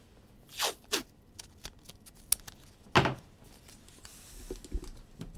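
Short rustles and scrapes of something being handled close to the microphone: two about a second in, a stronger one about three seconds in, and a scatter of small ticks.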